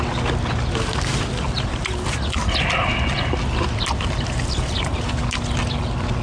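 A person eating: chewing and mouth noises, with a sharp click about one and a half seconds in and another about three and a half seconds in. A low steady hum runs underneath.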